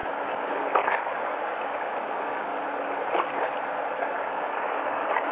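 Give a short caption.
Steady wash of sea water lapping against the hull of a drifting fishing boat, with a few brief louder slaps.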